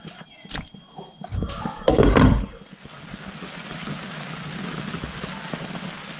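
Light scattered ticks, then a brief loud thump about two seconds in. After that, a pot of chicken soup at a rolling boil gives a steady, even bubbling hiss.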